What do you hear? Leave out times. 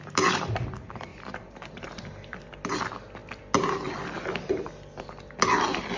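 Thick mango pickle bubbling and popping as it simmers in a pan, with irregular wet clicks and a few louder knocks.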